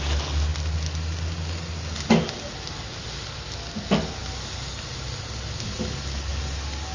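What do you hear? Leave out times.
Burger patties and pineapple slices sizzling on the grate of a Weber kettle grill, with two light knocks as slices are laid down.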